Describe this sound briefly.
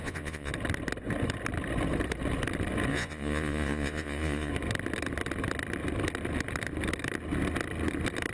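Classic two-stroke scooter engine running steadily at riding speed, heard from the scooter itself on a gravel road, mixed with wind on the microphone and tyre rumble over loose gravel.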